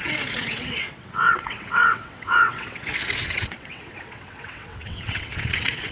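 Three short honks in quick succession, about half a second apart, between stretches of hissing noise.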